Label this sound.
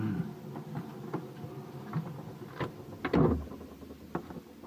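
refrigerator door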